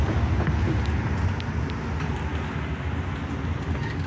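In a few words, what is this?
door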